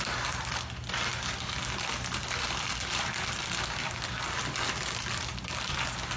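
Plastic snack wrappers crinkling as hands shuffle and slide several single-serve packets around a tabletop. The crinkling is almost continuous, with brief pauses about half a second in and near the end.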